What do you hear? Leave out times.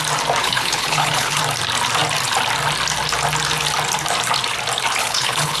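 Tabletop fountain water falling from a tap spout in a thin stream into a small water-filled basin: a steady, continuous splashing trickle, with a low hum underneath.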